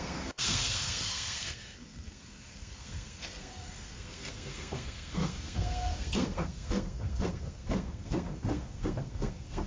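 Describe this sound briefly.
Steam train running slowly through a station, heard from a carriage window: a steady rumble and rattle.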